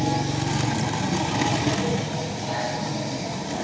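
An engine running steadily, loudest at the start and easing off after about two seconds.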